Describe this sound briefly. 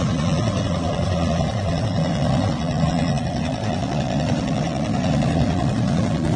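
Military helicopter engine and rotor running, a loud steady drone that holds unchanged throughout.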